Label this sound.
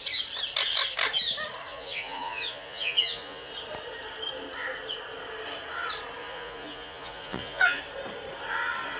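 parakeet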